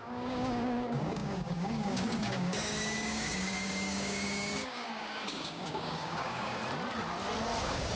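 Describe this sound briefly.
Ford Fiesta rally car's engine revving hard, its pitch climbing and falling with each throttle stab as the car drifts, with tyres squealing.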